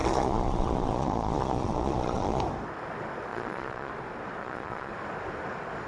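Water churning and lapping as a hooked carp thrashes at the surface beside the landing net, with wind on the microphone. After about three seconds it drops abruptly to a quieter, steady wind and river noise.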